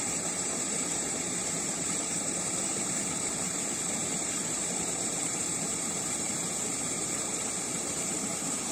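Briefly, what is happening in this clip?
Small waterfall spilling over a concrete weir into a rocky pool: a steady rush of falling, splashing water.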